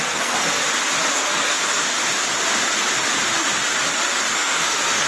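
Small waterfall pouring over a rock ledge: a loud, steady rush of water.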